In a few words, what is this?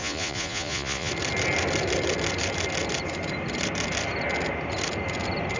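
jet airliner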